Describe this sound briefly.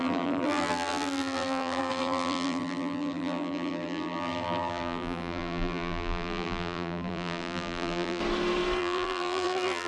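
Alfa Romeo GTV6 racing car's V6 engine at speed, passing by several times.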